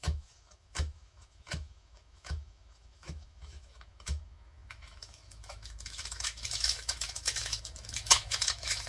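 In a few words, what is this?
booster pack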